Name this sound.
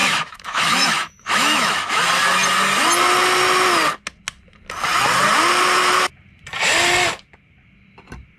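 cordless drill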